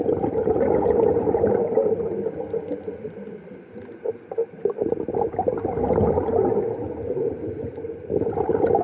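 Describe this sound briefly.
Underwater, a scuba diver's regulator exhaust.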